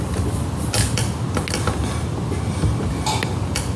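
Light clicks and creaks from a die-cast Rolls-Royce Phantom model car as its body is pressed down on its spring suspension: a handful of small ticks at uneven intervals.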